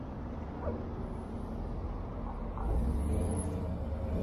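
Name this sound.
truck engine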